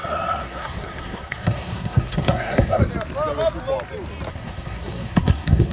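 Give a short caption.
Football practice drill sounds.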